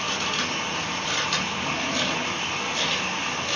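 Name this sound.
scissors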